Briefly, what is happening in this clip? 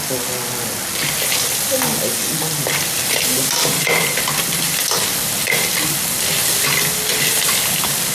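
Small crabs frying in a large pan with a steady sizzle, broken by frequent sharp scrapes and knocks as a metal spatula stirs and turns them against the pan.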